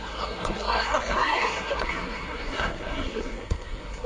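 Indistinct voices chattering, with two sharp knocks, one under a second in and one about two seconds in.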